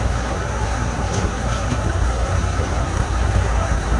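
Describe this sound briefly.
Steady low drone of running machinery with a faint steady whine, and a few light clicks and knocks from handling the condenser fan motor and grille assembly.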